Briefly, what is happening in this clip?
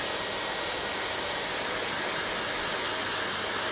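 Hand-held hair dryer blowing steadily on wet hair: a continuous rush of air with a faint steady whine underneath. The sound shifts slightly in tone from moment to moment as the dryer is moved.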